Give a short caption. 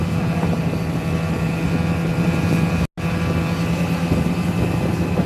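Snowmobile engine running steadily at cruising speed, a constant even drone.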